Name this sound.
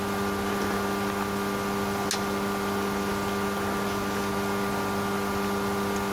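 electrical hum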